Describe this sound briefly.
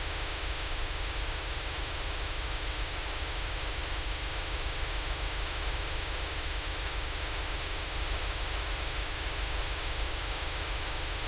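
Steady, loud static hiss over a low hum.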